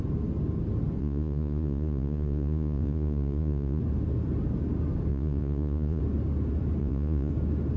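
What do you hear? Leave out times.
Boeing 737-700 cabin noise during climb-out, heard from a window seat over the wing: a loud, steady, low rumble of the CFM56-7B engines and rushing air.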